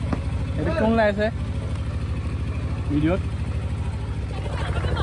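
An engine running steadily with a low, even throb, with short bits of talk over it.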